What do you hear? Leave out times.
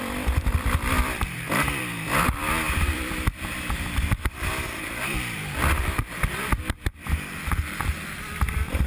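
Motocross bike engine revving up and down as it is ridden hard round the track, its pitch rising and falling with the throttle, over heavy wind rumble on a helmet-mounted microphone.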